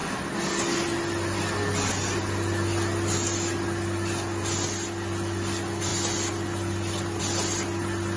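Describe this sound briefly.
Bobst SP 102-E II flatbed die-cutting machine running: a steady mechanical hum with a regular, evenly repeating clack from its cyclic sheet-by-sheet stroke.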